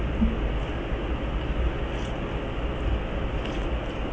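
Mouth sounds of eating cup noodles: slurping and chewing, with a few short wet smacks about a half, two and three and a half seconds in, over a steady background hiss.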